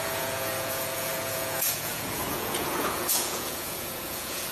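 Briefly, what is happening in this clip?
Polyurethane foam tyre casting machine running with a steady hum, broken by five sharp metallic clacks.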